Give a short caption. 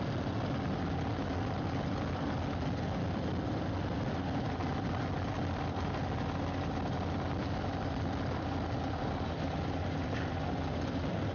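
Harley-Davidson flathead motorcycle engine running steadily under load, pulling uphill, heard from the bike along with a rushing noise.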